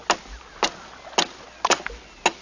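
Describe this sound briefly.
Hatchet hewing a wooden paddle blank.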